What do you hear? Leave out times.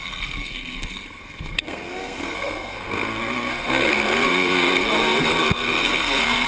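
Motocross bike's engine heard from a helmet-mounted camera, revving hard and dropping back again and again as the rider accelerates, shifts and brakes through the track.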